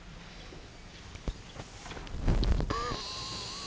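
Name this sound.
applause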